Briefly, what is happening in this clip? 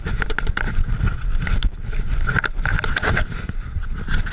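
Mountain bike riding down rocky dirt singletrack, heard from a chest-mounted camera: a constant low rumble of wind on the microphone and tyres on dirt, with frequent sharp knocks and rattles as the bike hits rocks, over a steady high buzz.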